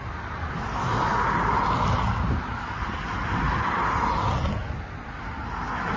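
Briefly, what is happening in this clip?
Wind buffeting the microphone over steady engine noise, swelling louder several times.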